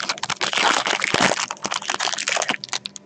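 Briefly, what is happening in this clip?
A plastic card-pack wrapper being torn open and crumpled.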